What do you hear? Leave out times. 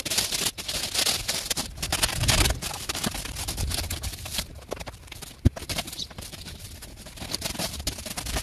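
Dry leaves being raked over bare dirt: a continuous run of scratchy, rustling scrapes.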